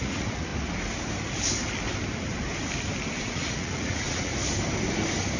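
Steady mechanical din of a workshop floor of heavy-duty automatic programmable pattern sewing machines, with two short, high hisses.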